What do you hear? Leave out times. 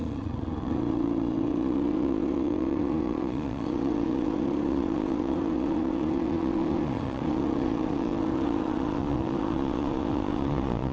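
XR motorcycle engine running at low speed with an even pulsing beat.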